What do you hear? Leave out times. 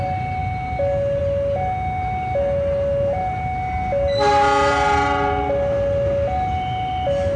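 Level-crossing warning alarm sounding a steady two-tone high-low chime over a low rumble.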